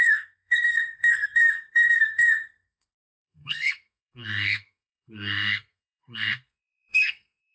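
A series of duck calls: seven short whistles, each falling slightly in pitch, then four longer, lower calls, then four short, high whistles.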